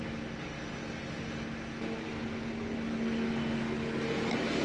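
A fishing boat's engine running steadily under way, heard from inside the wheelhouse as a constant hum that grows louder about halfway through. Two short clicks come near the end.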